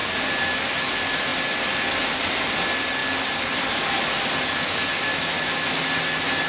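Steady rushing of churning seawater around an AAV7 amphibious assault vehicle in a flooded ship's well deck, with a few faint steady machinery tones in the background.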